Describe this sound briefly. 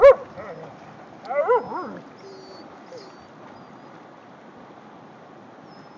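Dog barking.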